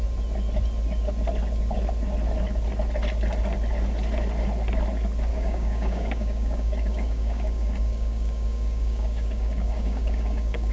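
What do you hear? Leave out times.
Vehicle engine idling: a steady low rumble with an even hum, with a few faint, brief high-pitched chirps or ticks scattered over it.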